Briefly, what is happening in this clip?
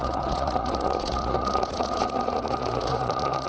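Yamaha XJ6's inline-four engine running as the motorcycle rides along, with wind noise on the bike-mounted microphone; the engine note rises and falls with the throttle.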